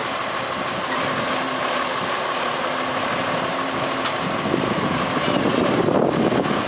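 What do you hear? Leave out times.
Side-loading garbage truck's diesel engine running as the truck drives slowly up the street and pulls in to the kerb.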